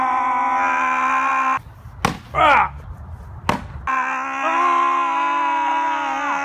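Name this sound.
man yelling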